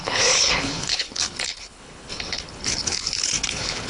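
Scissors cutting along a nylon zipper's fabric tape: an irregular run of small crisp snips and crunches.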